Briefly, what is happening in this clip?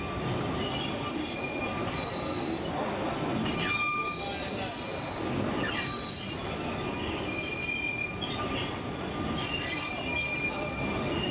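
Narrow-gauge sightseeing train's steel wheels squealing as it rounds a bend: high, thin whistling tones that come and go repeatedly over the steady rumble and rattle of the moving cars.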